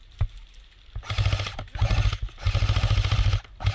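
Airsoft gun firing four rapid full-auto bursts, each well under a second and the third about a second long, with a single click just before them.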